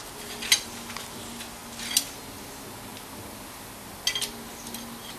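Sharp metal clinks from the steel pump handle of a hydraulic engine hoist's jack being worked by hand: a few single clinks a second or more apart, over a steady low hum.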